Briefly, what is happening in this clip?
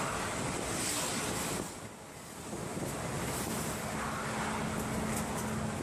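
Road and wind noise of a car driving along, heard from inside the vehicle.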